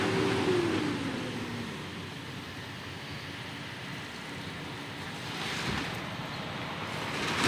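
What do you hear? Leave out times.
Street traffic going by.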